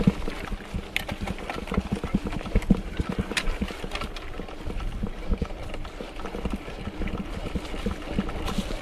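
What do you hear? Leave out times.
Mountain bike ridden over rough dirt singletrack: a continuous irregular rattle and clatter of the frame and chain, with tyres crunching over stones and roots.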